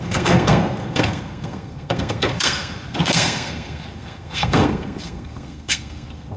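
Drawers of a newly assembled IKEA kitchen base cabinet being pulled open and pushed shut: a string of short runner slides and knocks, the loudest knock about three seconds in.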